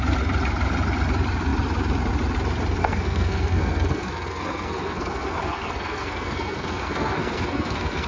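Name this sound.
tractor engine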